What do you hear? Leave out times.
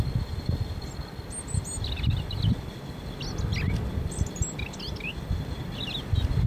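European robin singing subsong.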